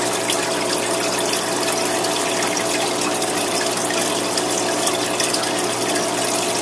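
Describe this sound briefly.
Aquarium filter or pump running, with a steady trickle and bubbling of water into the tank over a constant low hum.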